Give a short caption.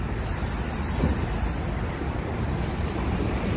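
R62A subway train pulling out of the station.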